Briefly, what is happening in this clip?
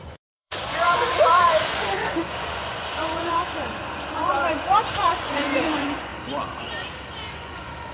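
Indistinct voices talking over a steady background rush of outdoor noise.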